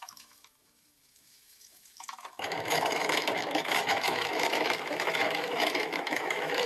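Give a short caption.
Toasted barley being ground in a hand-cranked cast-iron grain mill.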